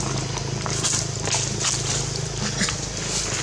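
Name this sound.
ambience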